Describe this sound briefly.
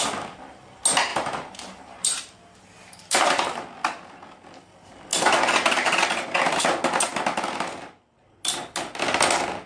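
Infinity Nado battle tops spinning and clashing.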